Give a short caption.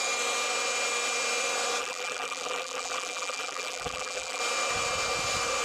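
Small electric air mattress blower, running off a 12-volt battery, with a steady motor whine and rush of air as it blows air through a pipe up into the charcoal of a pit forge.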